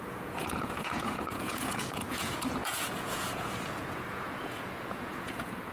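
Handling noise on a camcorder: a flurry of clicks, taps and rustles lasting about two and a half seconds, starting about half a second in, then only a steady faint hiss.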